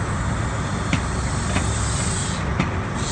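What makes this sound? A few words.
diesel locomotive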